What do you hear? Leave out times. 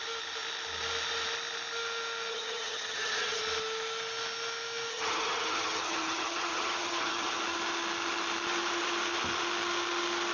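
Bench drill press boring a hole through a metal bolt held in a drill-press vise: a steady motor hum under the hiss of the bit cutting metal.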